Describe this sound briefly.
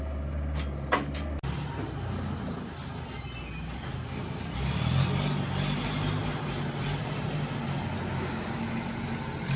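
Diesel engine of a John Deere compact track loader running steadily as it lifts large square hay bales onto a stack, with a couple of sharp clanks.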